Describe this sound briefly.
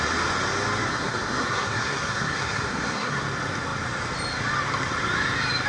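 Steady rush of heavy rain and floodwater splashing, with motorcycle and car engines running as traffic wades slowly through the flooded street.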